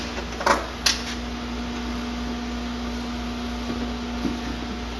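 Steady electrical hum in a workshop, with a sharp click at the very start and two softer knocks in the first second and a half.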